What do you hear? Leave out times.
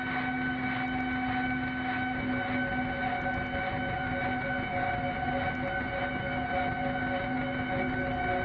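Background film score.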